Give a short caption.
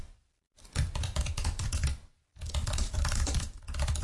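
Typing on a computer keyboard.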